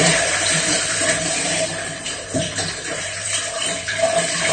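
Water running from a kitchen tap into a sink, over a steady low hum.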